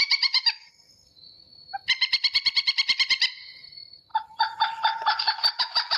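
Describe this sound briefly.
Pileated woodpecker calling.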